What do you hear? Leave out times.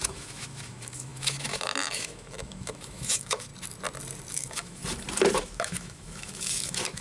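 A large plastic tub of laundry powder being worked open by hand: scattered clicks and knocks of the plastic lid and container, with several short stretches of tearing and crinkling.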